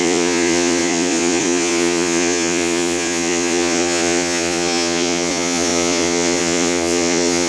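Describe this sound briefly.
A compressor-fed plaster hopper spray gun running.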